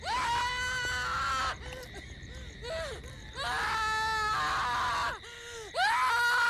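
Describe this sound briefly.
A woman wailing in pain from labour.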